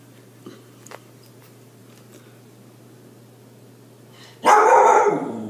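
A Siberian husky puppy gives one sudden loud bark about four and a half seconds in that slides down into a lower, drawn-out grumble. She is frightened of a balloon.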